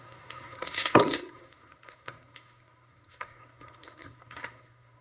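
Scattered light clicks and knocks of objects being handled, with a louder rattling clatter about a second in, over a faint steady low hum.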